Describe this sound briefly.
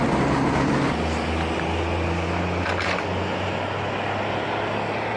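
Road traffic.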